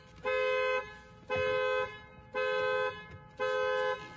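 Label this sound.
car alarm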